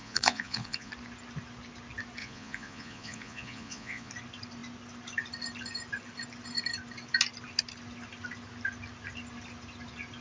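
Cat chewing dry kibble from a ceramic saucer: faint, irregular crunches and small clicks, with two sharper clicks about half a second in and about seven and a half seconds in. The crunching thins out near the end. A steady low hum sits underneath.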